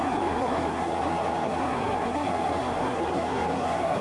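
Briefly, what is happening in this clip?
Steady cabin drone of a Saab 340B's twin turboprop engines and propellers heard from inside the passenger cabin: a constant low propeller hum under an even rush of airflow and engine noise.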